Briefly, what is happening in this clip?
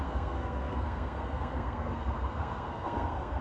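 Electric commuter train running through a tunnel, heard from the front cab.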